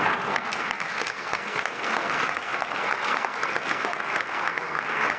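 Dinner audience applauding: many hands clapping at once, right after the punchline of a joke.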